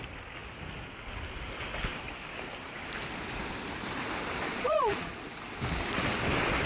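Steady wind and sea-water noise, with one short rising-then-falling call about four and a half seconds in.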